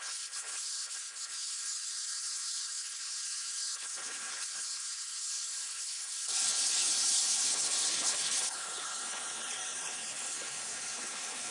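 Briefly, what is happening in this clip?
Pressure-washer jet hissing as it sprays onto a wet, soapy rug, with the scrape of a stiff scrubbing brush working the pile.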